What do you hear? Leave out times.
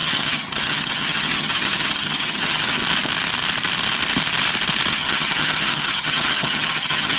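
Ground fountain firework spraying sparks: a loud, steady hissing rush with a few faint crackling pops.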